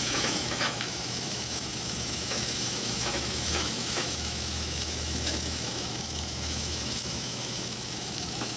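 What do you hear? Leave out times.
Chicken leg quarters sizzling as they sear directly over hot lump charcoal on a grill grate, with a few sharp clicks of metal tongs as the pieces are turned and lifted.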